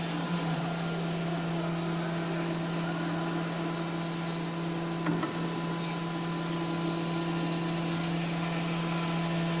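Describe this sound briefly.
4-axis CNC router spindle running at 20,000 rpm while carving a foam block: a steady hum with a constant higher tone.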